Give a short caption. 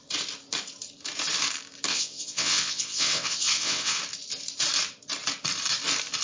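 Small copper coins clinking and clicking against each other as they are picked over and dropped one by one in a plastic bowl.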